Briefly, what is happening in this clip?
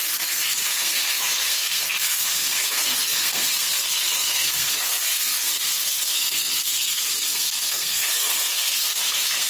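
Broiler chicken pieces shallow-frying and browning in a little oil in a stainless steel pan, a steady sizzle. A few sharp clicks come as a utensil knocks against the pan while the pieces are turned.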